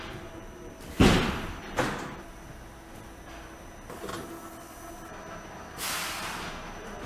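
Heavy steel foam moulds on a moulding carousel, a hinged mould lid banging once loudly and then a second, sharper knock, over a steady low machine hum. A short hiss comes near the end.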